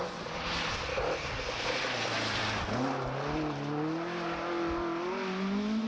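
Ford Escort Mk2 rally car at full throttle, sliding past on loose gravel with its tyres throwing stones. The engine note climbs steadily through the second half as the car accelerates away.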